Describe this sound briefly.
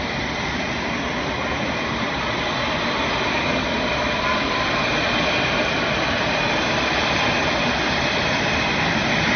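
A London Underground S Stock train running along a station platform, with rumbling wheels on the rails and faint rising whines from its motors.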